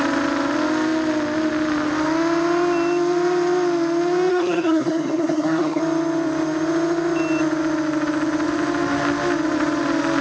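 ZMR250 quadcopter's four brushless motors and propellers whining, recorded by the camera on the frame. The pitch shifts with throttle: it climbs for a couple of seconds, drops about halfway through, then evens out.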